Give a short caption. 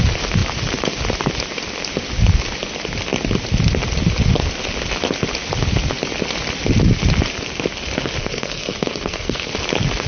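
Rain falling steadily, a continuous patter of many small drop ticks with scattered louder, deeper drop hits.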